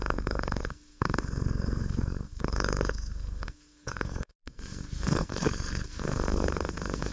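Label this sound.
cat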